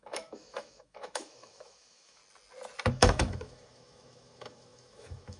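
Auna RQ 132USB cassette player's mechanical keys being worked: a few light clicks, then about two and a half seconds in one loud clunk as a key is pressed down and latches, after which a faint steady hum of the tape mechanism running follows.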